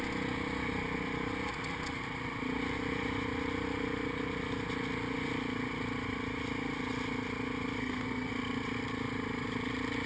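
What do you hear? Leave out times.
ATV engine running steadily while riding a rough dirt trail, its note dipping and rising slightly with the throttle at a few points.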